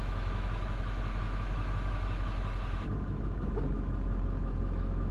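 Diesel Ford F-350 pickup running steadily on the road, a low engine hum with road hiss above it. About two and a half seconds in, the hiss drops off abruptly while the engine hum carries on.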